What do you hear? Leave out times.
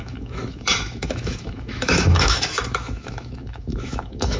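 Metal slotted spoon scraping and knocking irregularly against a stainless steel pot while stirring a thick milk pudding, with a few louder clanks.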